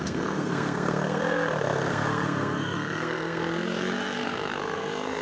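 Engine of a Kawasaki Ninja sport motorcycle revving as it climbs a steep incline and passes close by. Its pitch dips and rises about one and a half seconds in. A car's engine follows it up the slope.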